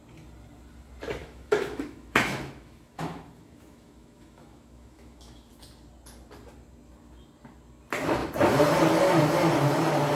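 A few clunks as the blender jar is handled, then near the end a countertop electric blender starts and runs steadily, churning a thick homemade hair cream of aloe and okra gel, oils and cream.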